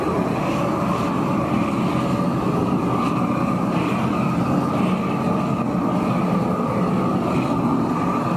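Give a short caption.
Long-handled gas torch burning steadily with a loud rushing flame as it heats a bronze cymbal for annealing.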